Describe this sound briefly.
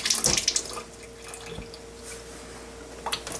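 Water streaming out of a coffee maker water tank's spigot and splashing into a sink, a fresh-water rinse flushing descaling cleaner out of the tank.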